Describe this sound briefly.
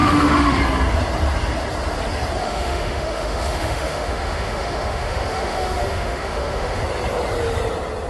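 Amtrak electric passenger train passing at speed on the near track.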